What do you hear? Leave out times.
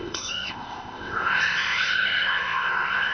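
Young kitten mewing: two short high mews.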